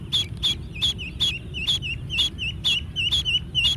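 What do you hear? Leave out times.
A flock of ducklings peeping.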